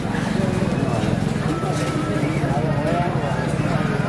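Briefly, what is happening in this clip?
Voices of players and onlookers calling out and talking over one another during a kabaddi raid.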